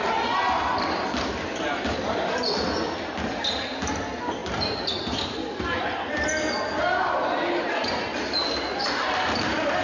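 Basketball being dribbled on a hardwood gym floor, with spectators talking and calling out, and short, high sneaker squeaks scattered throughout, all echoing in a large gymnasium.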